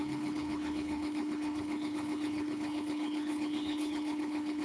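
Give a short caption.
A steady mechanical hum, the loudest sound.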